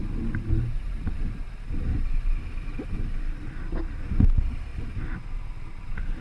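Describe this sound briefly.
Motorcycle engines idling and running at low speed, a steady low rumble with irregular buffeting from wind on the microphone.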